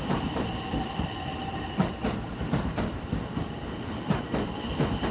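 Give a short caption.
A JR West 225-series and 223-series 2000-subseries electric train pulling away and gathering speed. The traction motor whine rises in pitch, and the wheel clicks over the rail joints come faster and faster as the cars pass.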